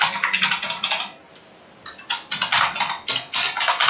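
Typing on a computer keyboard: a run of quick key clicks, a pause of just under a second, then another run of clicks.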